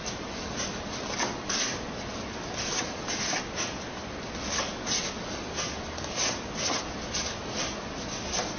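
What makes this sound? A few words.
flash cards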